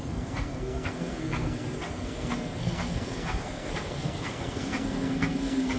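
Jet ski engine running steadily underway on the river, with a light regular knock about twice a second. The engine hum firms up and grows a little louder about four seconds in.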